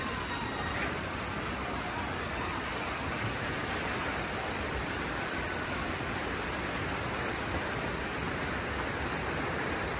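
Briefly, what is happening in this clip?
Special-effects noise of the Earthquake attraction's collapsing subway-station set.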